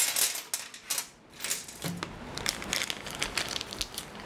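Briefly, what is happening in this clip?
Small metal fasteners from the fence hardware packs clinking and rattling as they are handled and sorted, a steady run of light metallic clicks and jingles.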